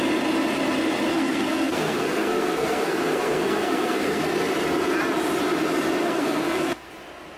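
Pet grooming hair dryer blowing steadily, an even rush of air, while a bichon's coat is brushed out; it stops suddenly about six and a half seconds in.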